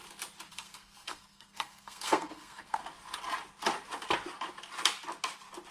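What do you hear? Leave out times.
Irregular clicks, knocks and clatter of hand work on car parts, with a faint low hum underneath for the first part.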